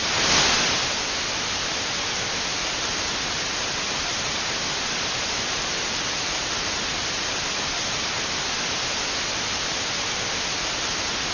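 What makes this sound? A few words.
static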